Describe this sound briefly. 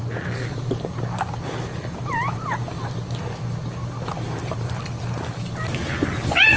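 Newborn Boxer puppy giving faint, short high squeaks while its mother licks it.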